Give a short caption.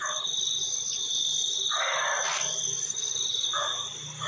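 Night insects, crickets, trilling steadily and faintly at two high pitches. Brief soft rustling noises come now and then.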